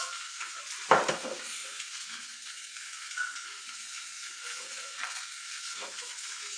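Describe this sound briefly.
Food sizzling on a hot sizzler plate greased with ghee, under a steady hiss, while a spoon scrapes and clinks against a metal pot as food is served onto the plate.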